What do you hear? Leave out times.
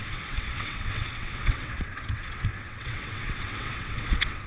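Mountain bike riding fast downhill on a dirt and gravel trail: a steady rushing of tyres and air, with frequent low thumps and rattles as the bike hits bumps and an occasional sharp click.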